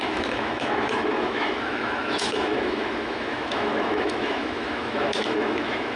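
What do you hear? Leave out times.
Thick banana cake batter being scraped around a mixing bowl with a silicone spatula and poured into a parchment-lined loaf tin: soft, wet scraping and sliding.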